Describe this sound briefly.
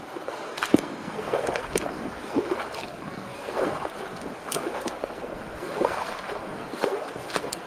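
Steady rush of a fast-flowing river.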